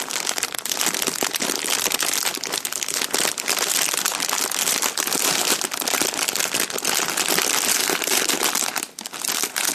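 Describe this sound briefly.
Clear plastic bag of McVitie's Cheese Savouries crackers crinkling steadily as a hand squeezes and handles it, with the small crackers shifting inside.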